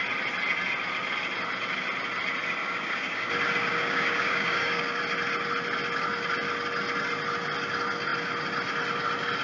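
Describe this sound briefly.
HO-scale model diesel locomotives running on a DCC sound layout: a steady diesel engine drone from the sound decoders as the train rolls along the track.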